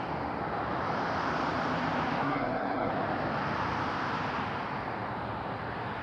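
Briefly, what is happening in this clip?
A vehicle passing by.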